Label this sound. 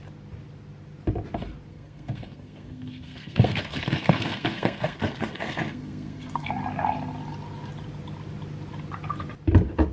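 pouring liquid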